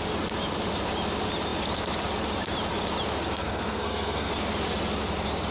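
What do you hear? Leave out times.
Outdoor harbour ambience: a steady noise with a faint low hum.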